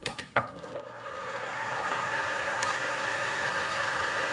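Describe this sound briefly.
Mill table power feed (AL310) switched on: a few clicks.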